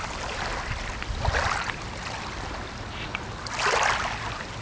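Wind rumbling on the microphone and water lapping, with a louder rush of water about three and a half seconds in.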